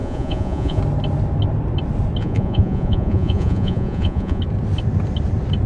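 Car engine and road rumble heard inside the cabin as the car makes a left turn, with the turn-signal indicator ticking evenly, a little under three ticks a second.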